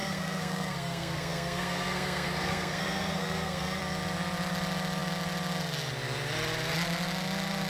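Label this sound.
drone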